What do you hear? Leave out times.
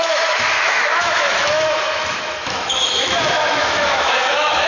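A basketball being dribbled and bounced on an indoor court during live play, with voices calling out, all echoing in a large sports hall.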